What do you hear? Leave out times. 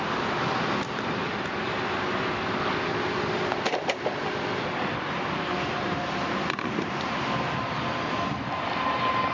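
Steady road traffic and car engine noise, with faint steady hums and a few sharp clicks and knocks.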